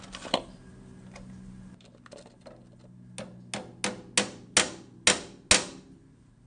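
Brass face of a small brass-and-nylon hammer tapping a brass shear pin into the taper hole of a metal lathe's lead screw coupling: seven quick light metallic taps over about two and a half seconds, starting about three seconds in, the middle ones loudest.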